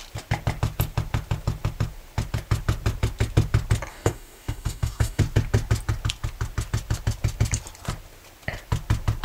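Wadded paper towel dabbed rapidly on an ink pad and on card stock lying on a desk: quick soft taps, about five a second, in runs with short pauses. The pouncing works pigment ink into the card to smooth out a rough, textured patch.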